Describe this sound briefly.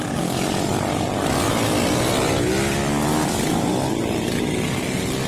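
Several small street motorcycles revving and accelerating past, their overlapping engine notes rising and falling as riders lift into wheelies.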